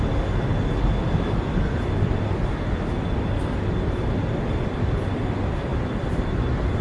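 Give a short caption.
Steady low rumble of outdoor city ambience heard while walking.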